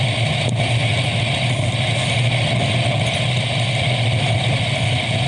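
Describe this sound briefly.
Steady road noise heard while riding along a road.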